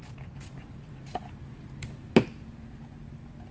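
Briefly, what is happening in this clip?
Handling noise from gluing a plastic armor forearm piece.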